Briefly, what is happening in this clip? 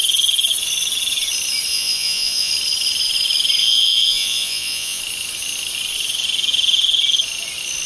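Night insect chorus of crickets: a steady high-pitched trill.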